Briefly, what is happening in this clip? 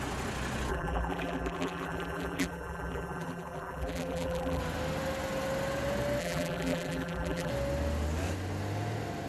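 Mercedes Unimog 421's 2.4-litre four-cylinder diesel engine running under load as the truck crawls slowly through muddy off-road ruts, steady throughout.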